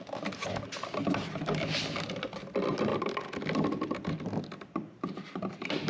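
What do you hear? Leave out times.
Cover of a 50 amp generator inlet box being pushed and worked shut over stiff 6-gauge wire: irregular clicks, knocks and scraping of the housing as it is forced into place.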